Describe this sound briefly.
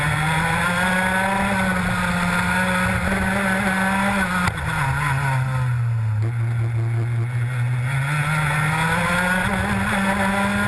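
Rotax Max 125cc two-stroke kart engine at racing speed.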